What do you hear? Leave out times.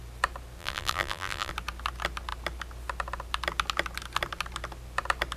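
Fast, continuous typing on a Rakk Illis mechanical keyboard fitted with lubed Akko CS Matcha linear switches and clipped, lubed stabilizers.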